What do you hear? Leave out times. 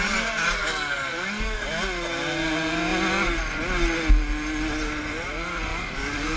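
Aprilia MX 75cc two-stroke dirt bike engine, heard from on board, revving up and down as the rider opens and closes the throttle and changes gear.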